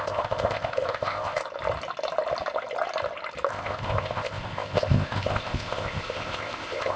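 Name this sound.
water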